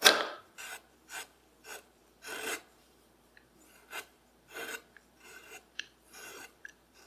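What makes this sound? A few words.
carving gouge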